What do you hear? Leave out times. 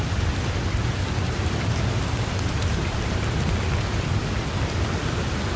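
Steady rain falling on grass and trees, an even hiss with scattered drop ticks over a low rumble.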